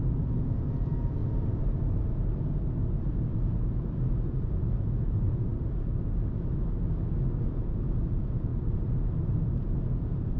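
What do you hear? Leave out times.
In-cabin sound of a BMW X2 xDrive20i with a 2.0-litre turbocharged four-cylinder, cruising at about 150 km/h: steady deep road and wind noise with a low engine hum underneath.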